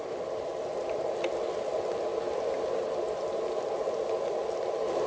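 Steady rain falling on wet snow and trees in a thaw: an even hiss, with one faint click about one and a half seconds in.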